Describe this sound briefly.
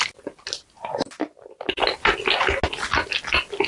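A person chewing and biting mouthfuls of egg tteokbokki (boiled eggs in spicy rice-cake sauce), with wet mouth clicks and smacks coming in irregular runs.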